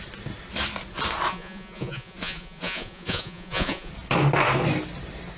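A tarot deck being shuffled by hand: an irregular run of crisp card flicks and slaps, about eight in all, the loudest a little past four seconds in.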